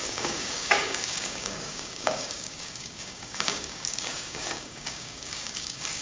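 MMA grappling on vinyl-covered foam mats: bodies, skin and gloves scuffing and sliding on the mat, with a few short sharp knocks or squeaks about a half, two and three and a half seconds in.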